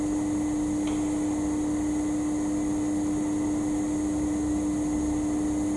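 Steady electrical hum on one low tone, with faint hiss of room noise; a small click about a second in.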